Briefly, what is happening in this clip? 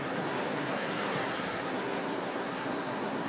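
Ocean surf breaking and washing in around the shallows, a steady rush that swells and eases a little in loudness.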